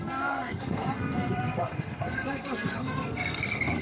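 Several men talking over one another around a pair of Khillar bulls being yoked, with scattered knocks and hoof stamps from the animals and the wooden yoke. A brief high steady tone comes in near the end.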